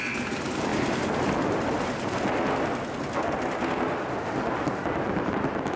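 Many paintball markers firing in rapid, overlapping streams of shots, a dense continuous crackle of fire. A brief high tone sounds at the very start.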